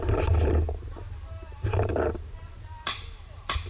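Two loud, rough bursts with a deep rumble, then two sharp paintball shots about half a second apart near the end.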